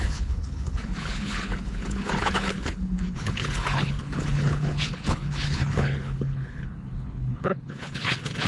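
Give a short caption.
Rustling and crinkling of a waterproof camouflage bivvy bag and a bulky Arctic sleeping bag being handled and stuffed together, with footsteps crunching on dry leaf litter, in irregular bursts throughout.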